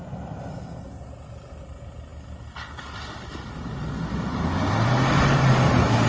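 Toyota Hilux pickup engine pulling the truck through mud and tall grass. It grows louder from about three and a half seconds in as the truck drives up and past close by, with tyre and grass noise under the engine note.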